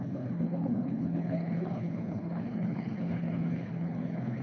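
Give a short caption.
Pulling tractor's diesel engine running flat out under full load as it drags a weight-transfer sled, a loud steady drone.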